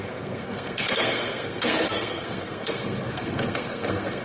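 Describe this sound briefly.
GEDORE KL-5501 B stationary spring compressor being cranked to release spring tension on a MacPherson strut.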